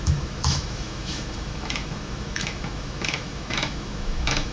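Scattered light clicks of a computer keyboard and mouse, with one sharper click just under half a second in.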